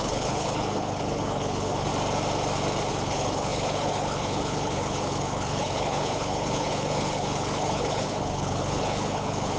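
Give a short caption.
Tecumseh single-cylinder lawn mower engine catching and running steadily at full throttle all by itself.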